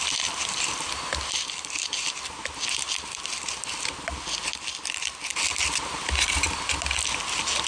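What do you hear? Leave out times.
Knife blade scraping a piece of birch bark on a wooden stick, an irregular run of quick dry scratches that raises fine fluffy tinder, with a couple of brief pauses.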